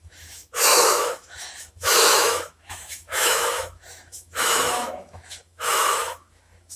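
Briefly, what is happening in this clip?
A person breathing hard during vigorous exercise, with loud noisy breaths.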